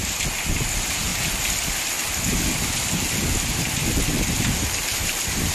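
Spray from a rain-swollen waterfall coming down like heavy rain, a steady rushing hiss, with wind gusting over the microphone.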